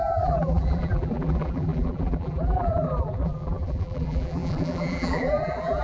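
Roller coaster train rumbling and rattling along its track, with wind buffeting the microphone. Riders scream over it: a long held scream that falls away about half a second in, short rising-and-falling cries near the middle, and another scream that starts near the end and holds.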